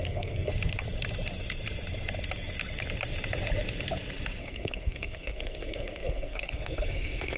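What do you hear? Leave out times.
Underwater ambience: a steady wash of water with many scattered sharp clicks and crackles, and a few louder knocks.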